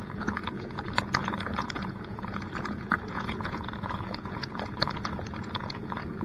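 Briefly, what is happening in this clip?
Water spraying and splashing inside a running dishwasher during its wash cycle, with jets spattering against the camera housing and the dishes in quick, irregular patters over a steady low hum.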